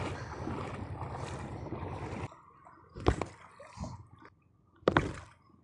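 Shallow water sloshing and lapping at the shore as a steady wash of noise, which falls away suddenly about two and a half seconds in. Two sharp knocks follow, about two seconds apart.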